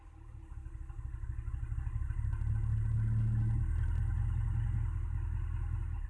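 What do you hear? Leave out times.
Ford F-250 pickup's exhaust, close at the tailpipe.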